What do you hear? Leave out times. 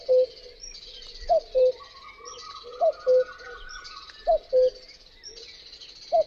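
Common cuckoo (Cuculus canorus) giving its two-note "cu-coo" call.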